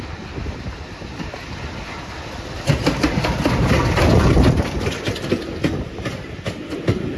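BR Standard Class 4 2-6-4 tank steam locomotive 80151 passing close by with its train. A rumble builds and jumps loud about two and a half seconds in as the engine reaches the microphone. Then come the rhythmic clickety-clack of the coach wheels over the rail joints as the carriages roll past.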